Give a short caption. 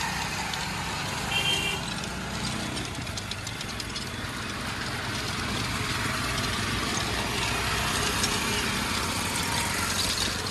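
Busy street traffic: engines running under a continuous rumble, with vehicle horns sounding several times.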